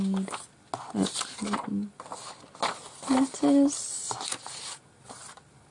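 Sheets of printed ephemera paper being leafed through, with rustles, a couple of sharp flicks and a paper slide in the second half. The handling is broken up by short murmured or hummed vocal sounds.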